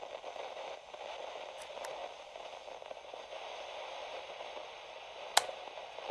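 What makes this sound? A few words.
static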